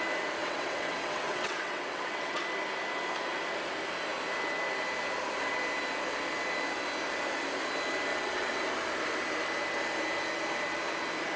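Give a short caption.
Liectroux Q5 robot vacuum cleaner running: a steady suction-fan hum with a constant high whine, and a few faint clicks.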